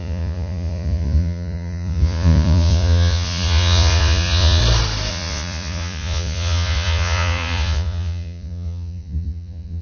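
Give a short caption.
Off-road dirt bike riding past on a dirt trail, its engine revving up in pitch as it accelerates.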